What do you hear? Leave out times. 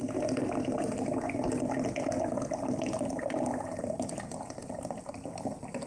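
Bandrek ginger drink poured in a thin stream into a glass mug, splashing as the mug fills.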